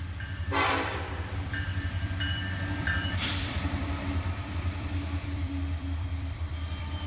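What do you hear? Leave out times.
Union Pacific diesel freight locomotives approaching and passing at the head of an intermodal train. The engines rumble steadily, growing louder as they near.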